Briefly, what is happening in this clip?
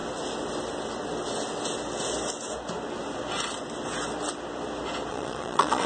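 Hand work on cardboard.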